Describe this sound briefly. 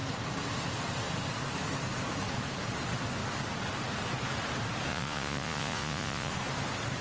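A long freight train of high-sided open wagons rolling past, with steady wheel-on-rail noise.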